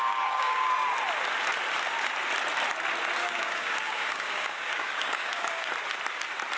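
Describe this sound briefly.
A crowd applauding with steady, dense clapping.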